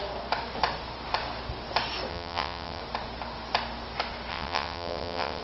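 Chalk tapping and scraping on a blackboard while a small figure is drawn: faint, short ticks at uneven spacing, about two or three a second.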